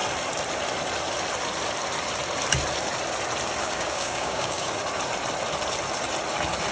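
Chicken curry simmering in a pot on a gas stove with a steady hiss as its liquid cooks down, while pieces of bell pepper are tipped in; a single knock about two and a half seconds in.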